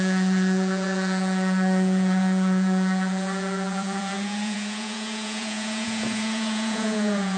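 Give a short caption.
Electric random orbital sander with coarse sandpaper running steadily on a painted board, sanding dried paint off the raised grain. Its motor hum sags and recovers in pitch as it is pressed into the wood, over a constant rubbing hiss.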